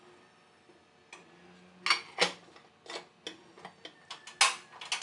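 Aluminium cooking pot and its lid clinking and knocking as the lid is handled and set on the pot, a string of sharp metallic knocks starting about one and a half seconds in, loudest near the end.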